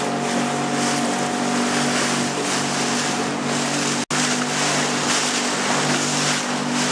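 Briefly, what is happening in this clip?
A small motorboat's engine running steadily, with water rushing and splashing along the hull in repeated surges.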